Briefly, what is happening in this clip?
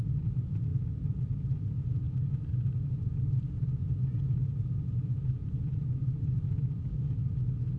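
Cabin noise of an Airbus A320-232 climbing after takeoff, heard from a window seat: a steady low rumble of its IAE V2500 engines and the airflow, with a faint steady high whine above it.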